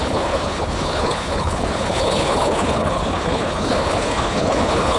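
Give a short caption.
Small waves lapping onto a shingle beach.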